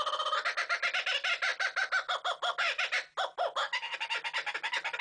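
Laughing kookaburra's laughing call: rapid repeated notes, about ten a second, with a short break a little past halfway.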